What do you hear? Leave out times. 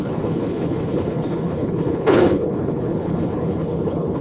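KiHa 40 diesel railcar slowing toward a stop, heard from inside the passenger cabin: a steady low engine hum under running noise. Two sharp knocks sound.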